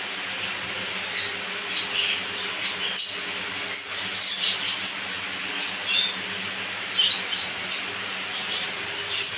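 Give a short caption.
Many small caged parrots chirping, with short high chirps overlapping throughout over a steady low hum.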